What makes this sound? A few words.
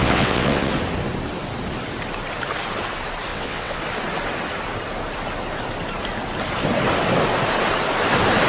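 sea waves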